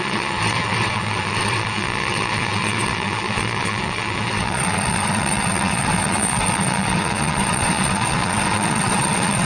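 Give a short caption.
Model jet turbine running steadily, with a constant high whine over its rushing noise.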